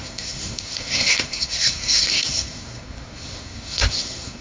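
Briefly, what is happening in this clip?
Trading cards being handled and laid on a pile: soft sliding rustles of card stock broken by several sharp taps and clicks.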